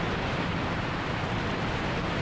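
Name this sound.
rushing noise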